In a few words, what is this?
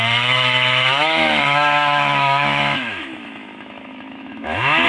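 chainsaw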